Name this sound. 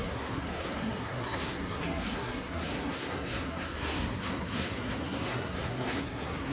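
paintbrush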